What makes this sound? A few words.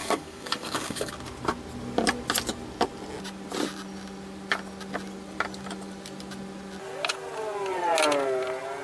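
vacuum cleaner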